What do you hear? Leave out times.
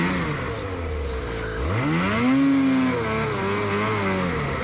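Snowmobile engine running under the rider, revving up and easing off again and again.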